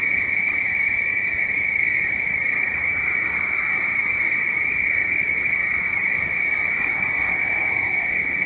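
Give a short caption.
Crickets and other night insects trilling faintly: a steady, unbroken high trill, with quick, very high ticks scattered irregularly over it.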